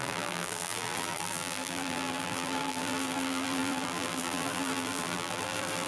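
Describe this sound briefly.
Kobelco SK140 tracked excavator's diesel engine running under hydraulic load while its arm pushes against a palmyra palm, a steady drone with an engine tone that comes and goes.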